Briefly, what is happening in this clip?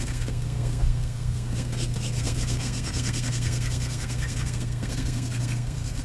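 Pencil scratching on drawing paper in many short, repeated shading strokes, over a steady low hum.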